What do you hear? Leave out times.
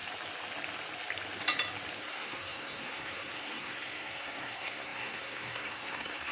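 Potato cutlets frying in hot oil: a steady sizzle. A few short sharp clicks break it.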